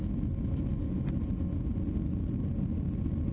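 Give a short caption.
Steady loud rumble of an airliner's jet engines and rushing air heard from inside the cabin as the plane climbs after takeoff.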